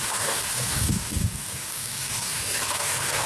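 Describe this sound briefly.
Rain falling steadily, a constant hiss, with gusting wind that makes short low thumps on the microphone now and then.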